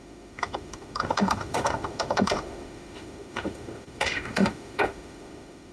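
Typing on a computer keyboard: quick runs of keystroke clicks, one flurry starting about half a second in and a shorter run near the end.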